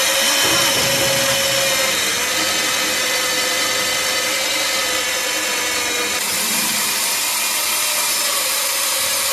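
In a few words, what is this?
power tool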